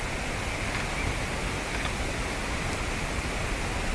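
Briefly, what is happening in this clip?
Wind rushing steadily through pine treetops and over a nest camera's microphone: a loud, even hiss with a low rumble that swells slightly. A few faint ticks are heard over it.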